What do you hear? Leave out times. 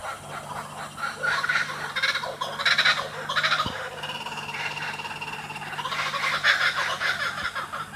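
A group of laughing kookaburras calling together: a continuous rolling chorus of rapid chuckling notes that swells into louder bouts of laughter several times.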